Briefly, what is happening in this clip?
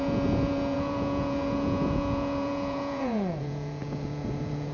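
Engine of a boatyard travel hoist running steadily.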